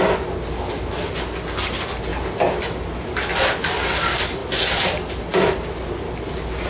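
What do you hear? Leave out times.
Kitchen handling sounds while a plastic piping bag is filled: crinkly rustling of the bag and a few sharp knocks of utensils against a bowl or the counter.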